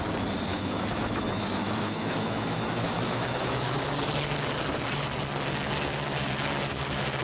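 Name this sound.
quadcopter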